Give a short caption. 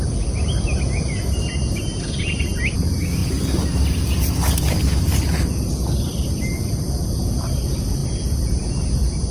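Rural outdoor ambience: birds chirping in short quick runs now and then over a steady high insect drone.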